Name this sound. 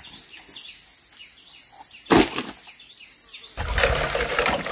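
insects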